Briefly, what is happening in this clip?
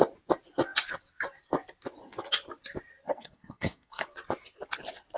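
Close-miked eating sounds: a person biting and chewing food, with wet lip smacks and crunches coming as many sharp, irregular clicks.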